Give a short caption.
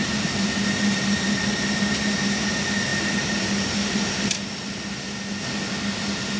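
Steady whir of server-room cooling fans and air conditioning, with a low hum and a high whine held throughout.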